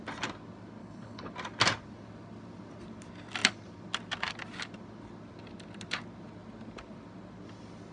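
Plastic LEGO bricks clicking and clacking as they are handled on a brick model: a string of irregular sharp clicks, the loudest about one and a half seconds in and just under three and a half seconds in, with a quick run of smaller clicks after it.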